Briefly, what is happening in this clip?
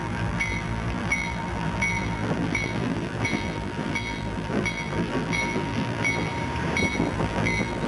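GE C39-8 diesel locomotive blowing its air horn in the grade-crossing signal: long, long, short, long, a chord of several notes.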